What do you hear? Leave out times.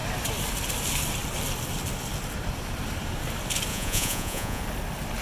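City street traffic on a rain-wet road.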